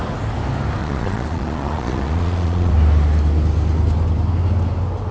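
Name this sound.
traffic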